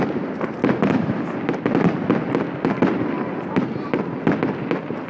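Aerial fireworks shells bursting in a rapid, uneven string of sharp bangs, about three or four a second, over a continuous crackling haze.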